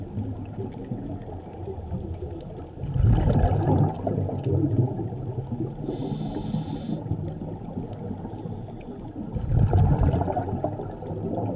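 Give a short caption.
Scuba diver breathing through a regulator underwater: a short hiss on each inhale.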